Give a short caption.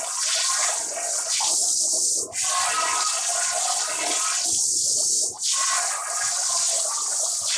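Dishes being scrubbed in a series of short rubbing strokes.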